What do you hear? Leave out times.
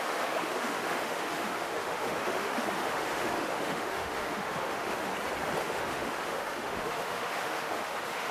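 Fast, shallow river current rushing and splashing around the legs of a person standing in it: a steady rush of water.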